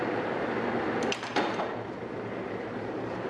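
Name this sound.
machine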